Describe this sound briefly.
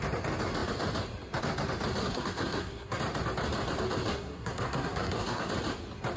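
Freight train of covered hopper cars rolling past close by.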